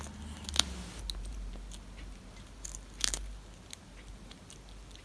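Tabby cat biting and chewing fresh green leaves: quiet, irregular crunching with two sharper crunches, about a second in and about three seconds in.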